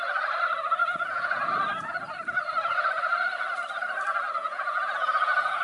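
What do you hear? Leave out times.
Breeding chorus of many Korean brown frogs calling together in a pond, a dense, steady clamour of overlapping croaking calls with no break.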